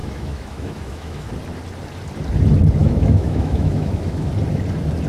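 Steady rushing, rain-like noise with a low rumble that swells about two and a half seconds in.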